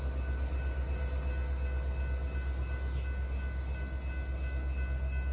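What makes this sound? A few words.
locomotive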